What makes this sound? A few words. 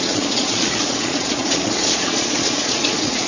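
water tap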